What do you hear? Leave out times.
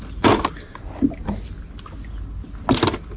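Scattered knocks, clicks and handling clatter of fishing tackle on a small boat's deck.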